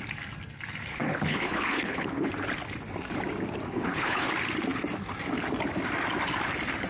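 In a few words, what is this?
running water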